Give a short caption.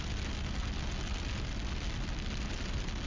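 Heavy rain hitting a moving car's windshield and roof in a steady, dense hiss over low road and tyre rumble, heard from inside the car.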